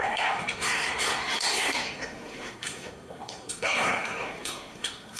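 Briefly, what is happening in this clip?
Chopsticks clicking and scraping against a stainless steel bowl as rice and braised pork intestine are shoveled into the mouth, with chewing between.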